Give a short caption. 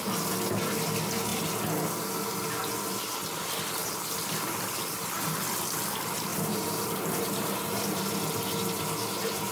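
Water running steadily from a shower hose onto a wet dog's coat and into a stainless steel sink.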